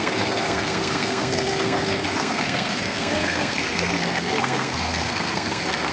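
Tiered stone garden fountain with water trickling and falling steadily from its basins.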